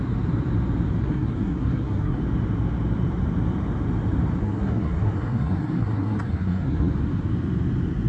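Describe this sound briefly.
Steady low outdoor rumble of city background noise, like traffic and distant machinery, with no distinct impacts or hammering.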